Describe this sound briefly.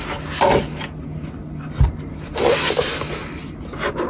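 A cardboard album box being slid out of its printed card sleeve and handled on a tabletop: dry paper rubbing and scraping, with a few sharp taps of the box against the table.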